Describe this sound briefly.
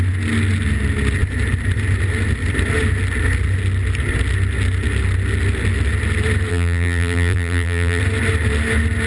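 Streetstock race car's engine heard from inside the cockpit, running hard on a dirt oval, its revs rising and falling over and over as the car goes through the corners and down the straights, over constant road and wind noise.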